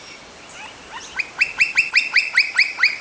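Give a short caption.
Campo flicker calling.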